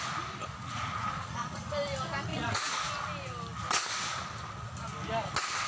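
A long pecut whip cracked four times, each a sharp, loud crack, spaced one to three seconds apart, over a steady high-pitched hum.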